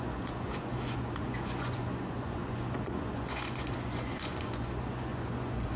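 Wire loop sculpting tool scraping and carving out leather-hard clay: faint, irregular scratches with a sharp tick about halfway through and a couple of longer scrapes soon after.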